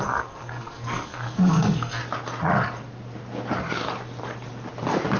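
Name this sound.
dog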